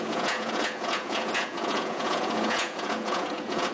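Lift-hill chain of a Bolliger & Mabillard inverted roller coaster hauling the train up: a steady mechanical clatter over a low hum, with repeated sharp clicks of the anti-rollback, about two or three a second.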